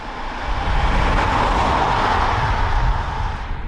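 A 2012 BMW 535i xDrive sedan driving past on the road. Its rush of engine and road noise swells to a peak about two seconds in, then fades as it goes by.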